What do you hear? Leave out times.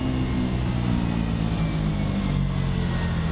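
2017 KTM 125 Duke's single-cylinder engine running on a closed throttle, its pitch falling steadily as the bike slows.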